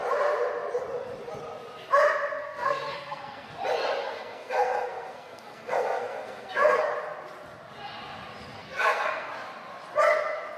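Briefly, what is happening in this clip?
A dog barking and yipping excitedly in repeated short runs while racing through an agility course.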